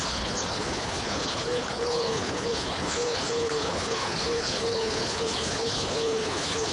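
Outdoor bird ambience: small birds chirping, with a low hooting call of short repeated notes starting about one and a half seconds in and going on steadily over a background hiss.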